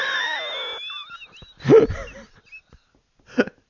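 A person's high, thin wheezing vocal sound that glides and fades away over about a second and a half, then a short laugh about two seconds in.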